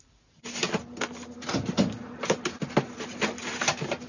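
Books being handled and set into a rolling book cart: after a moment of near silence, a quick irregular run of small knocks, taps and sliding sounds.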